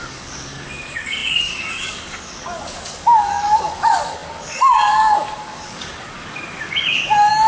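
Coral-billed ground cuckoo calling: three loud, held calls, each a steady note that falls away at the end, about a second and a half apart in the second half. Fainter, higher chirping calls come in between.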